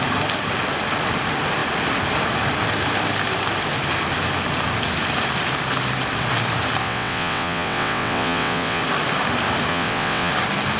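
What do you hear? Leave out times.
Water jets of a plaza fountain shooting up and splashing back down onto the wet paving: a steady, even splashing with no break.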